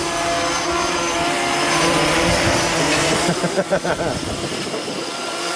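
Electric RC model aircraft motor and propeller whining in flight, the pitch shifting up and down with throttle, with a brief fluttering wobble about four seconds in.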